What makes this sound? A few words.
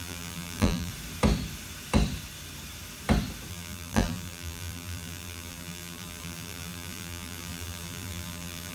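knocking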